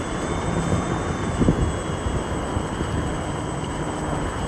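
Small RC airplane's electric motor and propeller running steadily in flight over a rush of air, with a short thump about two seconds in.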